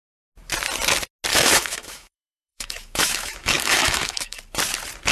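Paper crumpling and tearing in a string of crackling bursts: a notebook page being screwed up. It starts about half a second in, is loudest about one and a half seconds in, and goes on in shorter bursts from about three seconds in.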